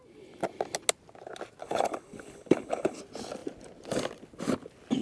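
Handling noises of a clear plastic lure box: a series of sharp plastic clicks and knocks as it is closed, then rustling as it is slid into a fabric tackle bag.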